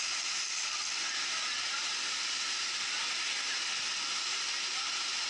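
Fast white water rushing down a concrete-walled channel, a steady hiss.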